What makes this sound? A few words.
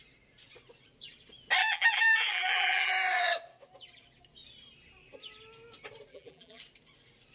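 rooster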